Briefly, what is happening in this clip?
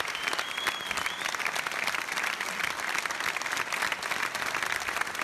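Theatre audience applauding at a curtain call: dense, steady clapping from a full house that keeps on without a break.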